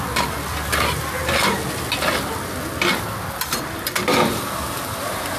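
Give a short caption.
Corn kernels and cheese sizzling on a flat-top griddle while two metal spatulas scrape and clack against the metal plate, chopping and heaping the pile.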